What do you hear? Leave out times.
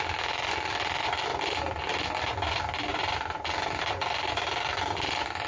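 Wooden spinning wheel treadled at fast production speed while spinning singles, its mechanism chattering and rattling steadily with many small clicks.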